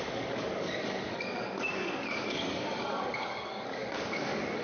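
Badminton rally in a sports hall: rackets smack the shuttlecock three times, twice in quick succession about two seconds in and again at about four seconds, as a player jumps to smash. Short high squeaks of court shoes on the floor and a murmur of spectators carry on in the background.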